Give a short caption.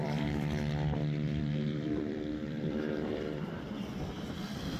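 Small racing scooter and mini-bike engines on track.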